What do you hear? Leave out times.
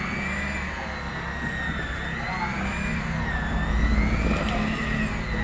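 Handheld electric mixer running with its beaters in batter, a steady motor whine that rises and falls in pitch over and over.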